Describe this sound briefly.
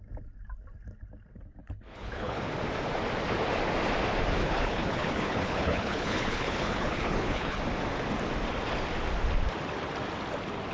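Muffled underwater sound from a diving camera: a low rumble with scattered knocks and sloshing bursts.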